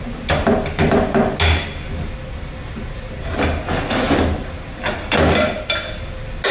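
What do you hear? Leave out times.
Irregular metallic clanks, knocks and scrapes as the forward clutch drum of a Ford 4R100 automatic transmission is handled on a steel workbench and pried at with a screwdriver to work its Belleville spring out.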